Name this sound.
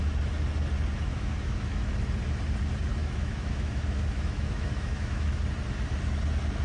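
engine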